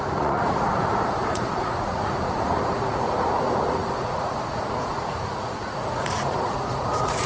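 Steady outdoor background noise with a few faint clicks.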